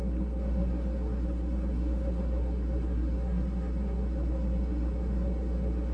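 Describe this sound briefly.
Steady low electrical mains hum, buzzy with many overtones and unchanging.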